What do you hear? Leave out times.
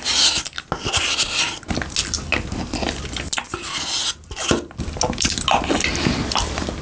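Close-miked chewing and wet mouth sounds of a person eating soft cream cup cake, with many irregular smacks and clicks.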